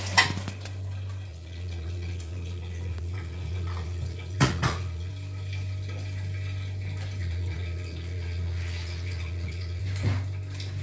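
A few sharp clinks and knocks of kitchen dishes and a metal pot being handled, over a steady low hum.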